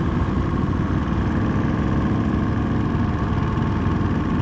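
A sport motorcycle's engine running steadily at an even, moderate pace, mixed with the engines of a large pack of motorcycles riding around it on the track.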